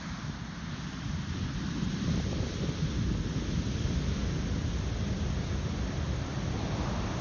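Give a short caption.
Heavy shorebreak surf: big waves break and their whitewater rushes up the sand.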